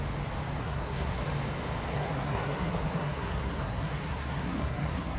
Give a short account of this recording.
sound of the waves, Traffic Sound, On the coast, Zoom H2n MS +XY